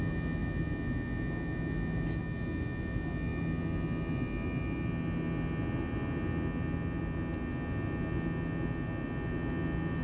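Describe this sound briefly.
Jet airliner cabin noise in flight after takeoff: the turbofan engines and airflow heard through the fuselage as a steady, loud noise.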